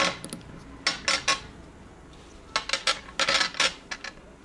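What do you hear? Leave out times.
Small contact lens boxes and glass lens vials being handled and set down on a glass counter: an irregular string of clicks, taps and clinks, some of the clinks ringing briefly, with short stretches of rustling.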